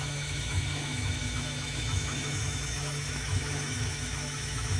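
Roland MDX-40 benchtop CNC mill cutting jeweler's wax: the spindle runs steadily with a fine conical bit milling a ring blank turned on the rotary fourth axis. A steady high whine over a low hum.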